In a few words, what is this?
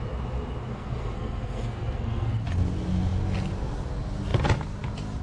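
cooking pot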